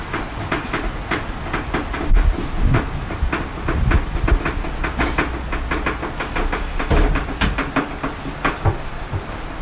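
Metal kitchenware clattering: a steel pot, its lid and a wire strainer knocking together in irregular clinks and taps while being handled, with one sharper knock about two seconds in.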